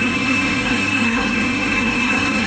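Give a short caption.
Onboard sound of a radio-controlled helicopter in flight: its motor and rotor make a steady, loud whine with several tones held at an even pitch. A lower hum beneath it fades and comes back a couple of times.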